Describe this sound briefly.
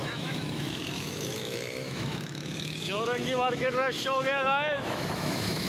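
Busy night street traffic: motorcycle and car engines running in a steady low rumble, with voices in the crowd.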